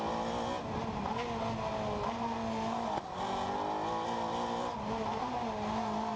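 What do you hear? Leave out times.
Renault Clio R3 Maxi rally car's two-litre four-cylinder engine at full stage pace, heard from a camera on the car: the revs climb and drop again and again through gear changes and braking for corners.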